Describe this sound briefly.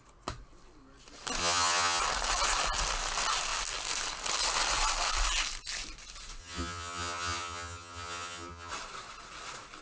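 Trading-card pack wrappers and packaging being torn open and crumpled.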